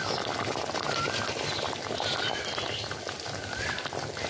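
Thick chicken curry simmering in an open pot: faint, irregular clicks and pops of bubbles breaking in the gravy. A short chirp recurs about once a second.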